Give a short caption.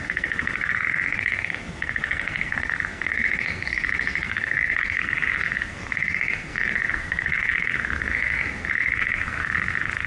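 A chorus of frogs calling from a pond.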